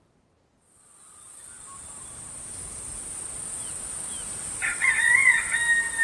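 A rooster crowing once near the end, a single call of under two seconds, over a steady high-pitched insect drone that fades in after about a second and a half of silence.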